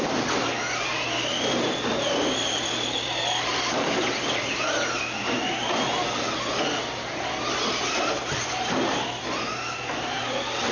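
Traxxas Slash electric RC short-course trucks racing: the high whine of their electric motors rises and falls in pitch as they speed up and slow down, over a steady low hum.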